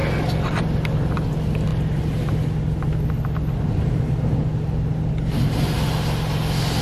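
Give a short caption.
Karcher Opti Wash 8000 automatic car wash gantry working over the car, heard from inside the cabin.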